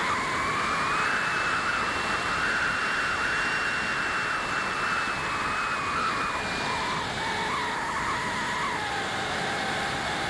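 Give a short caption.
A Bixler foam RC plane in flight, heard from on board: the electric motor and propeller whine steadily, the pitch slowly rising and falling, under heavy rushing wind noise on the plane-mounted microphone.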